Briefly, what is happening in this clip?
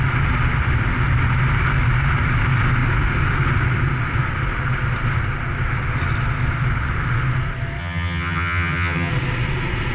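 Steady rush of air from a paraglider in flight, buffeting the action camera's microphone as constant wind noise.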